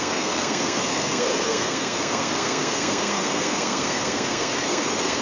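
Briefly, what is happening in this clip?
Fountain jets and stepped cascades splashing into a channel: a steady, even rush of water.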